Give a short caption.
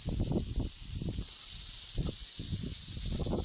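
A mass of rattlesnakes rattling together at their den: a continuous high, hissing buzz with no break. Irregular low rumbles come and go underneath for roughly the first two-thirds.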